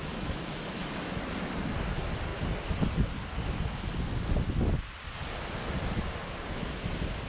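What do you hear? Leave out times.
Ocean surf breaking and washing on a sandy beach, a steady rushing hiss.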